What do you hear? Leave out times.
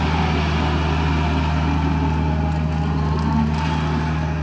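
Kubota excavator's diesel engine running steadily, with a fainter higher whine above its drone.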